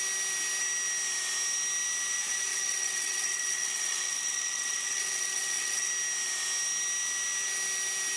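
Cordless drill running at a steady speed with a quarter-inch bit, boring a pilot hole into a fence post: an even motor whine that does not change.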